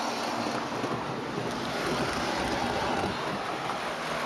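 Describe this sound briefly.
O-gauge model passenger train rolling along the layout track.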